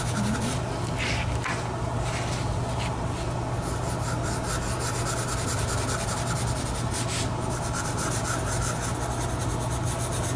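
Graphite pencil shading on sketchbook paper: a faint, steady scratching of the lead rubbing back and forth across the page as a shadow is built up. A single sharp click about one and a half seconds in.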